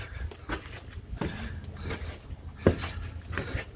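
Footsteps climbing concrete steps at a steady pace, a sharp footfall about every three quarters of a second.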